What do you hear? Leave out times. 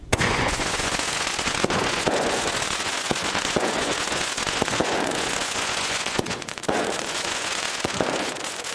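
Daredevil fireworks battery firing.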